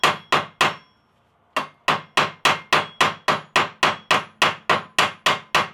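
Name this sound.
hammer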